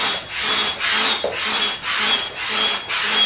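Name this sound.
hand pump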